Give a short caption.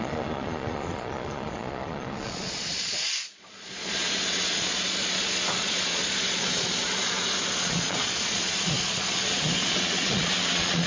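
A class 52 steam locomotive rolling slowly past close by: a steady hiss of steam.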